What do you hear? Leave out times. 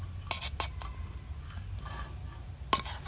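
A measuring spoon and a spatula clinking and knocking against a glass mixing bowl as baking soda is spooned into cake batter and stirred in: a few sharp knocks.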